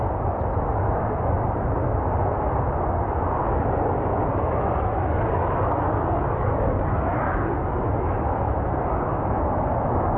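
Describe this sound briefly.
Kawasaki T-4 jet trainers' twin turbofan engines running at takeoff power, a loud steady jet roar as the jets roll down the runway and climb away. Strong wind buffets the microphone.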